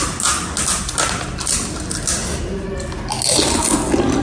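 Crisp pani puri shells crunching as they are bitten and chewed, a series of sharp crunches about twice a second with a denser run of crunches about three and a half seconds in.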